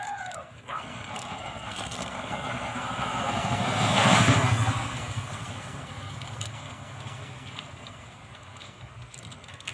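A motor vehicle passing by, growing louder to a peak about four seconds in, then fading away.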